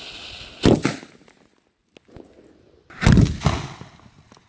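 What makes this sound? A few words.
firecracker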